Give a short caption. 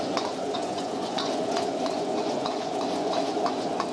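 Noodles sizzling and frying in a wok over a high-powered gas burner, over a steady roar, with frequent clicks and scrapes of a metal ladle against the wok as the food is tossed.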